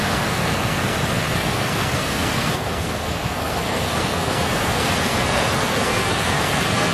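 Steady roar of breaking ocean surf and rushing whitewater, with a slight change in its hiss about two and a half seconds in.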